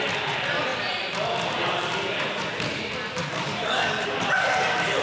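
Many young people chattering at once in an echoing sports hall, with scattered thuds of balls dropping onto the floor.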